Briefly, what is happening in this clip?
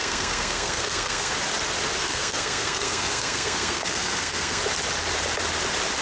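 Steady rain falling in an even hiss, with scattered sharp ticks of drops striking close by and now and then a faint low rumble.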